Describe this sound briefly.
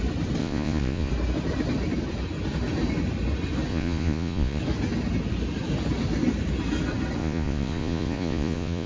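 Union Pacific manifest freight train cars rolling steadily past a grade crossing: a loud, continuous noise of steel wheels on the rails.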